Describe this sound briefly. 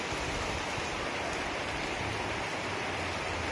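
Very heavy rain pouring steadily onto banana leaves, plants and wet ground, a dense even hiss.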